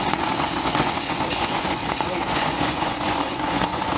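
Wire shopping cart being pushed over asphalt with a rider in it, its wheels and metal basket rattling steadily.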